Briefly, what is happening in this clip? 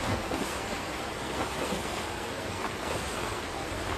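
Water rushing and splashing as it pours out of the bottom of a turning Archimedes screw hydroelectric turbine into the river. A steady rush with small irregular splashes.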